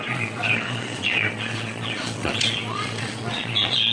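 A knife slicing slowly through a large, firm Agaricus bitorquis mushroom on a bamboo cutting board: faint soft scrapes, with a small click about two and a half seconds in, over a steady low hum.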